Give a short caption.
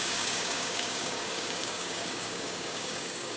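About a cup of water poured into a hot pan of shrimp frying in spice masala, giving a steady pouring hiss and sizzle that grows gradually quieter.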